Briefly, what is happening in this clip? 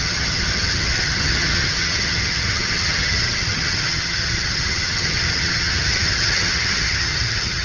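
Snowmobile engine running steadily at speed, its drone mixed with rushing wind noise.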